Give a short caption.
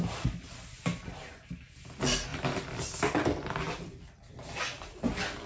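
Hand pump inflating a 350 latex twisting balloon in a series of airy strokes, leaving the last two or three finger-widths of the tip uninflated.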